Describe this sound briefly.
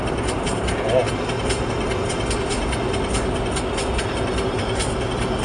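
Steady road and tyre noise heard inside a car's cabin, from new studded winter tyres running on an ice-glazed motorway at about 80–90 km/h, a low, even rumble.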